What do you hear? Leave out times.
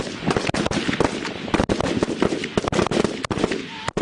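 Several rifles firing at once on a live-fire range: rapid, overlapping shots with no break.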